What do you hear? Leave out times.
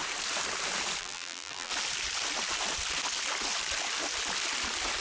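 Two swimming-pool fountain jets spraying water upward and splashing back onto the pool surface: a steady splashing of falling water.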